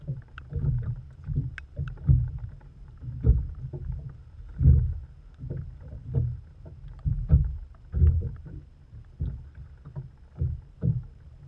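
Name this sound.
boat hull waves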